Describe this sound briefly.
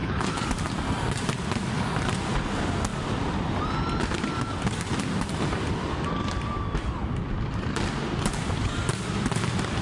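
Large aerial fireworks display: a continuous dense run of shell bursts, bangs and crackling merging into a steady rumble, with short high rising-and-falling tones now and then.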